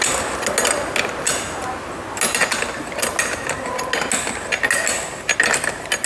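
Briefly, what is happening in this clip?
Irregular metallic clicks and clinks of a hand wrench turning the self-locking nut onto the top of a Volkswagen Jetta's front shock-absorber strut, with the metal parts being handled.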